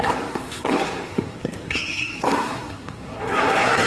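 Tennis ball struck by rackets three times in a short rally on a hard court, starting with the serve, with lighter ball bounces between the strikes. Crowd applause swells near the end as the point is won.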